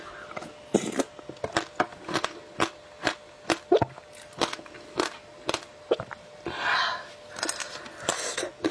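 A mouthful of shaved ice being crunched and chewed close to a clip-on microphone: a rapid, irregular run of sharp crunches and crackles. A breathy rush comes about six and a half seconds in.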